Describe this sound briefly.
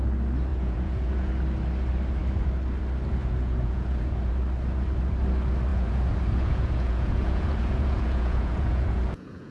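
Mercury outboard motor running steadily at speed under way, with wind rushing over the microphone.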